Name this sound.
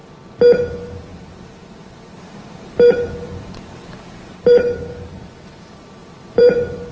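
beep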